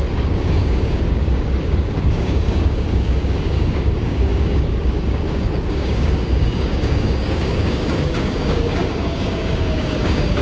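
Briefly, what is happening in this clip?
Kawasaki R188 subway train pulling out of the station: its propulsion whines in rising, stepped tones as it gets under way, over a heavy steady rumble of wheels on rail that grows louder as the cars pass.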